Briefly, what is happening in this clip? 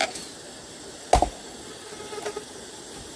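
A few sharp knocks at uneven intervals.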